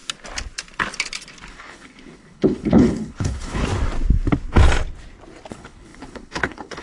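Clicks and knocks of fishing rods and gear being handled, then bumping as someone climbs into a pickup truck's cab, and a vehicle door shutting with one loud thud just before five seconds in.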